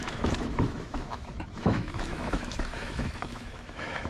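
Mountain bike rattling over rough singletrack: tyres on dirt and a run of irregular knocks and clatter from the frame and drivetrain, with one hard thump about halfway through.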